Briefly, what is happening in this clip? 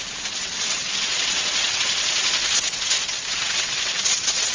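Gloved hands rubbing and rolling wet wool felt on bubble wrap: a steady scrubbing hiss that swells and fades with the strokes.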